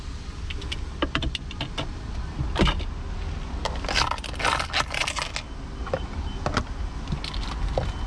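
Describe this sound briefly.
Irregular clicks, clinks and rattles of small hard objects being handled, like keys jangling, over a steady low rumble.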